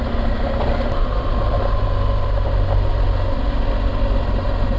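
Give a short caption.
BMW R1200GSA's boxer-twin engine running steadily while riding, under a heavy low rumble of wind on the microphone.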